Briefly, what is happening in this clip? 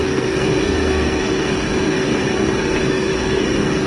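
Steady room tone.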